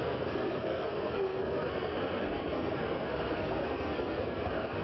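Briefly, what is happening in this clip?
BNSF freight train passing close by.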